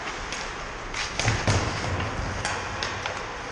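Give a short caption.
Ice hockey play on the rink: a steady scrape and hiss of skate blades on the ice with sharp clacks of sticks and puck.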